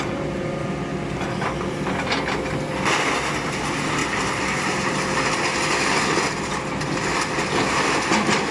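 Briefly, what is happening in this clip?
A Kobelco excavator's diesel engine runs steadily while loads of scrap metal, cans and sheet, clatter and crash as they drop from its lifting magnet into the steel box of a hydraulic scrap press, in several bursts with a few sharp knocks.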